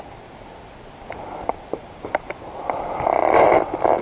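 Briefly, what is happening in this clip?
Scattered light clicks and knocks from fishing tackle and a reel being handled close to the microphone.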